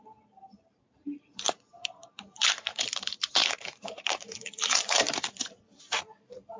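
Foil wrapper of a Panini football card pack being torn open by hand, crinkling, in a run of loud rips from about two and a half to nearly six seconds in, after a single short rip near the start.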